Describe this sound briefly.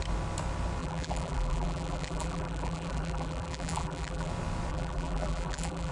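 Computer mouse clicking.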